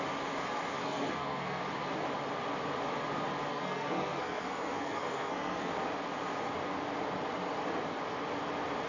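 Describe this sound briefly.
JR Kyushu 813 series electric train running at speed, heard from inside behind the driver's cab.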